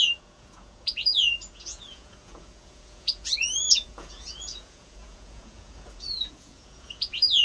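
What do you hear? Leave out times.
European goldfinch singing: a run of short, high sliding twitters, broken a few times by buzzy rapid trills.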